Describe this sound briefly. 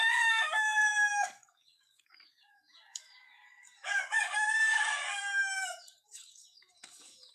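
Rooster crowing.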